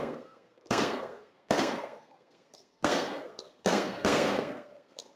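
Aerial firework shells bursting: six sharp bangs about a second apart, each dying away over half a second.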